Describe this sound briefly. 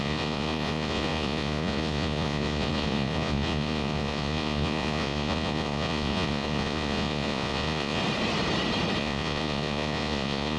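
Container freight train wagons rolling past close by: a steady, loud rumble of steel wheels on the rails with the clickety-clack of wheels over rail joints and a steady high-pitched whine above it.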